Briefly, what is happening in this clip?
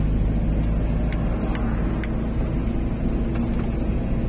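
Car interior noise while driving: a steady low rumble of engine and tyres on the road, the engine note shifting up and down, with a few light clicks scattered through it.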